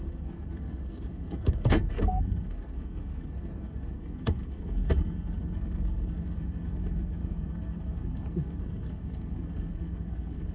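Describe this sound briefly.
Steady low hum of a car with the cabin closed, and rain falling on the car.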